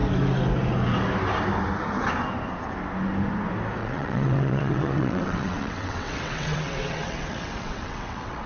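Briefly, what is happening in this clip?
Street traffic: a steady wash of cars driving by.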